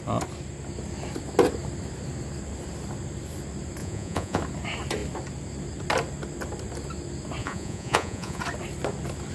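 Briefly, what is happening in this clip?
Scattered knocks and clatters of a plastic induction cooktop being handled, turned over and set down.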